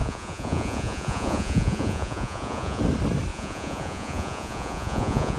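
Wind buffeting the microphone in low, gusty rumbles, over the wash of ocean surf.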